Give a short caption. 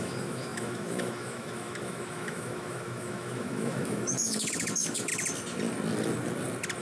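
Ruby-throated hummingbirds chattering.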